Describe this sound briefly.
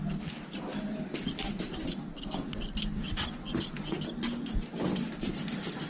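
Grooming scissors snipping through a double-coated dog's fur, cutting against the grain level with the undercoat.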